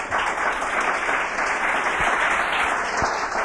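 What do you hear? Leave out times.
Audience applauding.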